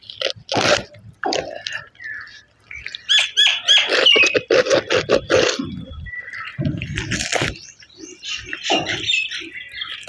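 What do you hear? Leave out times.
Small knife cutting a whole raw chicken on a wooden chopping stump: scattered clicks and crunches as the blade works through skin and joints and taps the wood.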